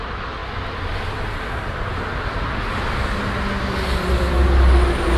soundmap nrw: social ambiences/ listen to the people in & outdoor topographic field recordings
25 June 2009, 15:30